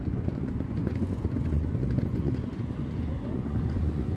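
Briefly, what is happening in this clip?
Street traffic: a steady low rumble of engines and tyres from passing cars, vans, pickup trucks and motor scooters, with faint voices now and then.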